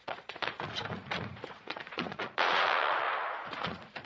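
Fast, irregular knocks and thumps as people run and scuffle. About two and a half seconds in comes a sudden loud crash-like burst of noise that lasts about a second before fading.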